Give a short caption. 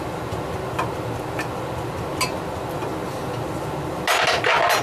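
Spice jars being handled on a kitchen counter. Faint scattered ticks come from a paprika shaker being worked over a glass bowl.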